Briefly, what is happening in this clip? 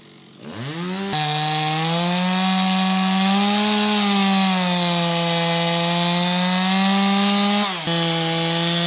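Gas chainsaw cutting through an ash trunk near the ground, running in two long spells.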